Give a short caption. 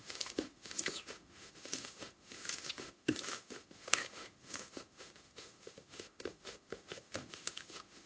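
Hands kneading and squeezing crumbly fluffy slime, giving dense rapid crackling and tearing sounds.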